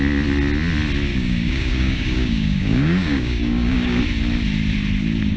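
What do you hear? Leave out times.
Dirt bike engine heard close up from the bike, revving up and falling back over and over as the rider accelerates, shifts and rolls off through the turns, with a few knocks from the bike over rough ground.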